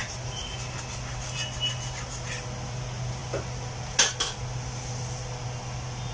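A knife cutting through soft cake and tapping lightly on a plastic cutting board, then a sharp double clatter about four seconds in as the metal knife is set down. A steady low hum runs underneath.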